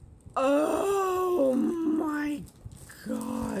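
A woman's drawn-out, wordless exclamations of delight, two long gliding vocal sounds with a short pause between them.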